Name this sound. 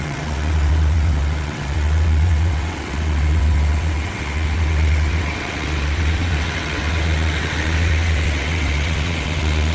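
train engine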